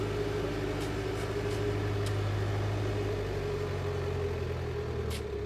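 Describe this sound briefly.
Diesel engine of a work machine running, with a steady whine above its note.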